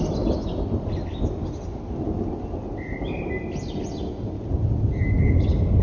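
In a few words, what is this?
birds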